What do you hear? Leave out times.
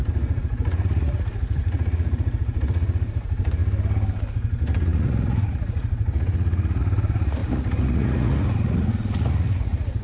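Honda FourTrax 300 ATV's single-cylinder four-stroke engine running at low speed, its note rising and falling with the throttle as it crawls through swamp grass, with dry grass brushing and crackling against the machine.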